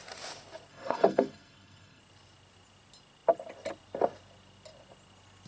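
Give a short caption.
Split fence rails being handled on grass.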